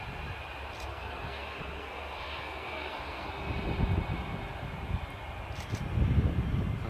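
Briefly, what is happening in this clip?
Airbus A319CJ business jet's twin jet engines running as it moves along the runway.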